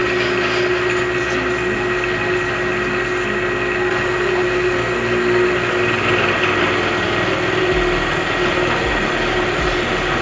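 Milling machine running a 2-inch carbide face mill in a facing pass across a block of AR400–500 steel: a steady mechanical whir and cutting noise with a constant hum.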